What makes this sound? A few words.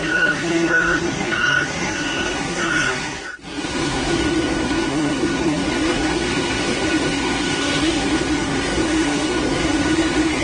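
diesel engine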